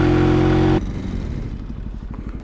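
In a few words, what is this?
motorcycle engine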